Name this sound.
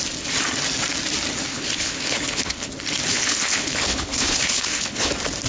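slime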